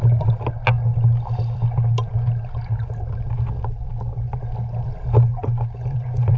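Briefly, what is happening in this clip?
Muffled underwater sound from a camera held just below the sea surface: a steady low hum, with water sloshing and scattered sharp clicks.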